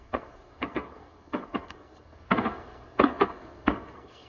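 Distant fireworks exploding in quick succession: a string of sharp bangs, about two a second.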